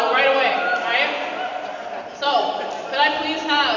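Voices talking in a large echoing hall, the words indistinct.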